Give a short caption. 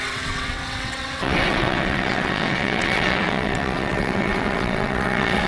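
OS 46AX two-stroke glow engine of a radio-controlled Cessna 182 model running at flying speed.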